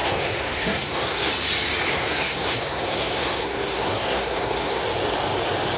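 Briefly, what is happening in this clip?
Hot-water extraction machine's vacuum pulling air and water through a Sapphire Scientific Upholstery Pro hand tool as it is worked over a car seat.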